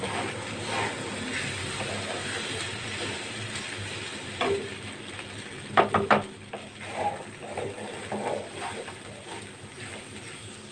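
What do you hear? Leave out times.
Metal spatula scraping and stirring soaked rice in a kadhai, a steady run of irregular scrapes and clicks as the rice is roasted in ghee.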